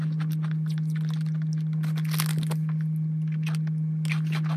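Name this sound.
snack wrapper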